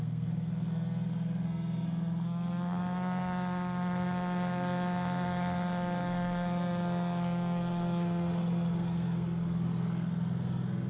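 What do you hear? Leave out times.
Cessna P210R Pressurized Centurion II's turbocharged six-cylinder Continental TSIO-520 piston engine and propeller at takeoff power.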